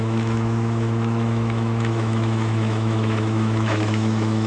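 Stihl 235 battery lawn mower running while cutting long grass: a steady hum with a few clear overtones from the electric motor and spinning blade, dipping briefly in pitch about four seconds in.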